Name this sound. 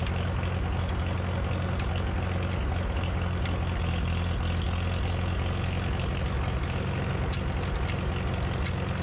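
tractor engine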